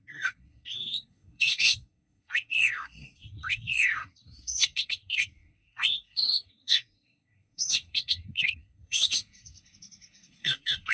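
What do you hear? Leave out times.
Oriental magpie-robin (kacer) singing loudly in quick phrases of sharp chips and downward-slurred whistles, with short pauses between phrases.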